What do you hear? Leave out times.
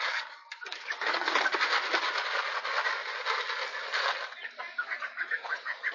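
Dry corn chicken feed scooped with a plastic scoop and poured out.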